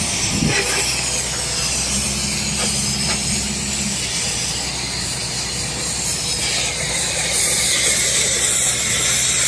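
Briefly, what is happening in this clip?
Oxy-fuel cutting torch hissing steadily as it cuts steel.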